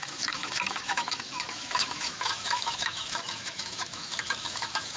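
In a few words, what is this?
spoon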